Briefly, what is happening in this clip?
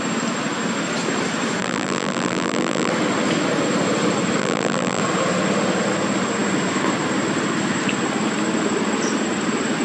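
Steady outdoor background noise.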